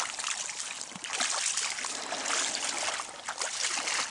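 Footsteps wading through shallow water, with irregular sloshing and splashing that eases off near the end.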